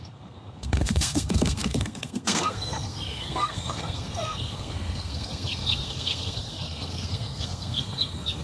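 A loud burst of rapid rattling clicks about a second in, then a steady outdoor rush with birds chirping, which cuts off near the end.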